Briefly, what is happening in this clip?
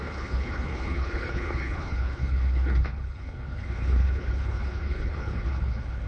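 Off-road vehicle creeping along a rough, rocky dirt trail.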